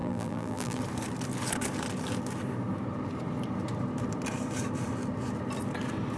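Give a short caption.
Foil-wrapped brisket being set down and shifted on a pellet grill's metal grate: scattered crinkles of aluminium foil and scrapes, over a steady low hum.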